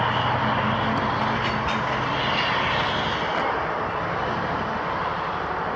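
Colas Rail Freight Class 70 diesel locomotive's engine running as it moves off under power. It is a deep steady drone that changes note slightly just after the start and then fades gradually.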